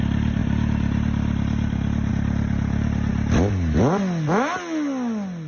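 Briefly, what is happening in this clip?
Kawasaki Z750's 748 cc inline-four idling loudly through a Shark Street GP aftermarket carbon silencer.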